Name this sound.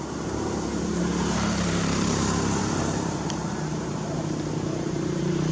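vehicle engine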